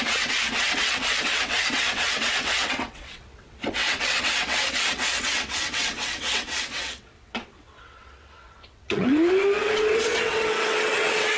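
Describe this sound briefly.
A wooden radio cabinet is being hand-sanded with a sanding block: rapid, even back-and-forth strokes in long runs, with a few short pauses.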